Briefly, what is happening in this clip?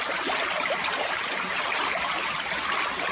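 Shallow, clear freshwater stream rushing over a pebbly bed: a steady wash of moving water.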